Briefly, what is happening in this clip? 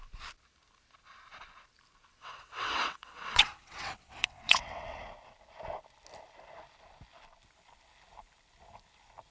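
GoPro in its waterproof housing being lowered through a hole in the ice.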